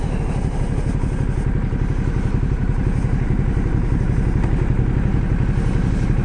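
Motorcycle engine idling steadily, heard from the saddle as the bike creeps up to a fuel pump, with a short sliding pitched sound near the end.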